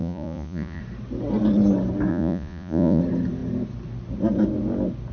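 Five-week-old basset hound puppy growling, about four short low growls one after another.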